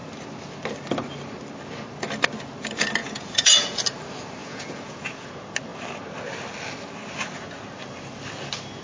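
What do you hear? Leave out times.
Channel-lock pliers being worked on an engine's oil pressure switch to unscrew it: scattered metallic clicks and clanks.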